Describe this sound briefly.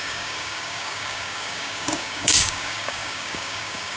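Plastic K'nex rods and connectors clicking and snapping together as they are pushed into place by hand.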